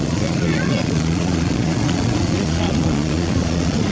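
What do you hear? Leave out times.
Outdoor background of distant voices and passing road traffic, a steady low rumble with a few faint clicks.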